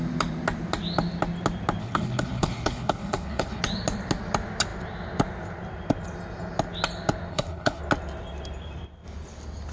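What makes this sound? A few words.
hatchet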